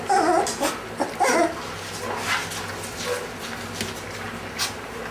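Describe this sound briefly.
Five-week-old Brittany puppies whining and yipping while playing.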